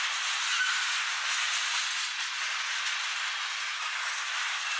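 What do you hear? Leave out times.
Loaded railroad tank cars of a long freight train rolling steadily past close by: the continuous hiss and rolling noise of steel wheels on the rail, with a few sharp clicks and clanks.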